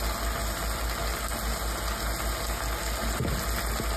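Steady background hiss over a low hum, with one soft knock about three and a half seconds in.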